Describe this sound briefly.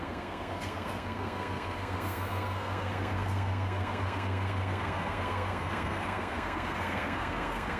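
English Electric Class 37 diesel locomotive running past hauling coaches.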